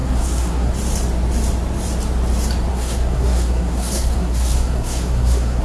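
Red Imp Wedge 132 straight razor scraping stubble through shaving lather in short, quick strokes, about two a second.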